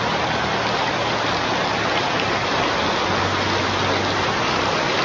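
Heavy rain pouring down steadily, an even hiss of falling water.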